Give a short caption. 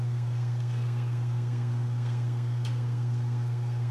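A steady low electrical or motor hum, unchanging throughout, with a few faint scattered clicks and taps.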